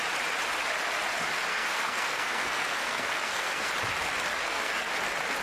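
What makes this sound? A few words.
crowd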